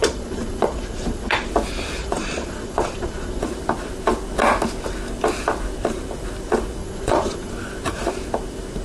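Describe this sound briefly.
Irregular sharp clicks and knocks of hard plastic as the housing of a Bissell Powerforce Bagless upright vacuum is handled and pressed into place on its base. About a dozen in all.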